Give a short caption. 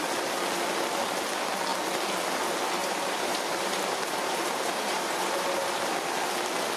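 Steady rain falling on the leaves of a tree canopy.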